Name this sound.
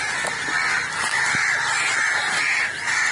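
bird flock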